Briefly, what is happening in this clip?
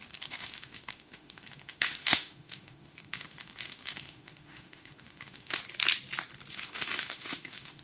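Crinkly packaging on a trading-card structure deck being handled and torn open: faint, irregular crackling and rustling.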